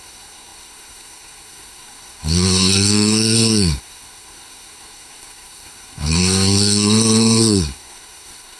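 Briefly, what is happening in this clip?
A person snoring.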